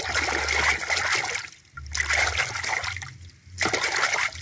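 Soapy water splashing and sloshing in a plastic tub as a hand swishes a plastic toy horse through it, in three bouts of a second or so each.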